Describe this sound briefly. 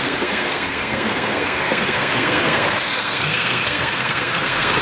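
OO gauge model trains running along the track.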